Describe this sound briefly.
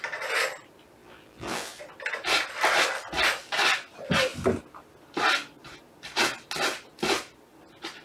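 Kittens playing and moving about.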